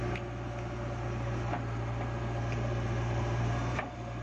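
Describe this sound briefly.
JCB 3DX backhoe loader's diesel engine running steadily under load as the backhoe digs and dumps soil, with scattered knocks and clanks from the bucket and arm.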